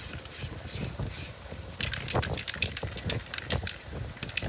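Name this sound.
spray can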